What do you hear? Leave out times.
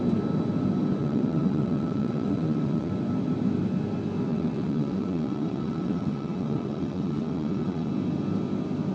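Cabin noise of an Airbus A340-600 climbing after takeoff: the steady rumble of its four jet engines and the rushing air, with a faint steady whine.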